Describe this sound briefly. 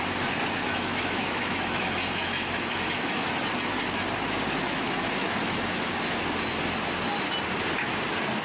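Muddy floodwater rushing over rocks, with a JCB backhoe loader's diesel engine running steadily underneath. A few sharp knocks come through now and then.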